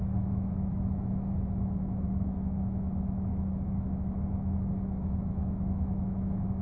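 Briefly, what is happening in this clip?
Steady low mechanical hum with a constant drone, like an idling engine or machine.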